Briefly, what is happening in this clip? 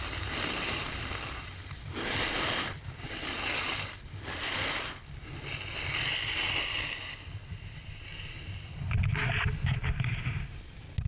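Snowboard sliding and carving over groomed snow, a rushing scrape that swells with each turn, with wind on the microphone.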